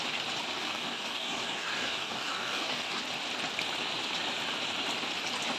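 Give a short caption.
Steady rain falling: an even hiss dotted with many single drop hits.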